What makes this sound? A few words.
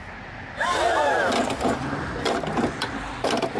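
impacts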